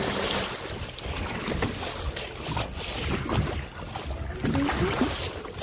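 Wind buffeting the microphone in uneven gusts on an open boat, with water lapping against the hull.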